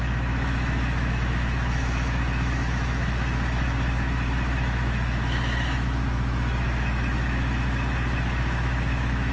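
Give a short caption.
DMF15HSA horizontal six-cylinder diesel engine of a KiHa 47 railcar idling steadily under the floor, a constant low engine tone with no revving.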